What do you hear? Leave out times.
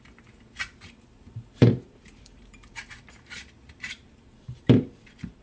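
Light clicks and taps of a plastic Ryobi 18V battery pack being handled as its old cylindrical lithium-ion cells are slid out of the cell holder.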